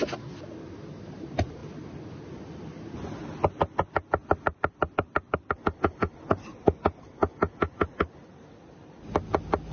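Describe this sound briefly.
Knife chopping on a cutting board.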